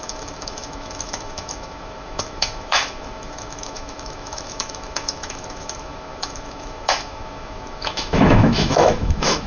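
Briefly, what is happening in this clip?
Scattered light clicks and taps of small tools being handled on a workbench.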